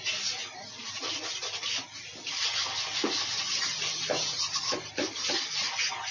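Water jet from a Fortech portable electric motorcycle washer spraying onto a scooter's rear wheel and bodywork and splashing, with two sharp knocks about two and a half seconds in and again a second later.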